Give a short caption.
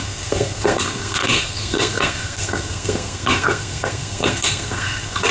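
Cat biting and chewing on a plastic spray bottle's trigger nozzle.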